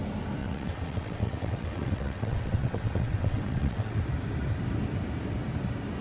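Car driving, heard from inside the cabin: a low, uneven rumble of road and engine noise, a little louder in the middle.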